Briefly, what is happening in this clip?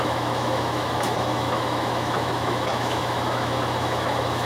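A few sharp clicks and taps of a screwdriver against an inkjet printer's plastic casing.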